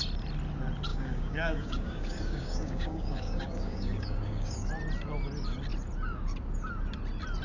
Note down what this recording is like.
starlings on the harbour light ... xlr sass to zoom h5 ... bird calls from ... lesser black-backed gull ... herring gull ... grey heron ... wren ... ostercatcher ... harbour noises and a conversation about a walrus ...